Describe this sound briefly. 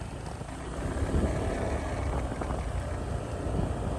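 Motorcycle riding along a road: engine running steadily under the rush of wind on the microphone, slowly getting louder.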